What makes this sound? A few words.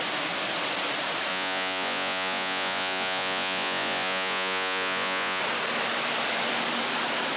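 waterfall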